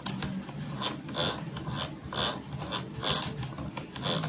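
Crickets chirping steadily and faintly in the background.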